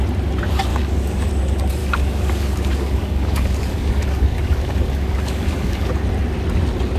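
A low, steady mechanical hum, like a distant engine drone, with a few faint clicks over it.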